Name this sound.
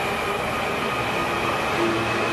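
freight train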